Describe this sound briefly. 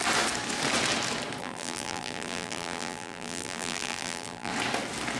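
A plastic courier mailer bag and its inner plastic wrapping being crumpled and pulled open by hand, giving continuous crinkling and rustling.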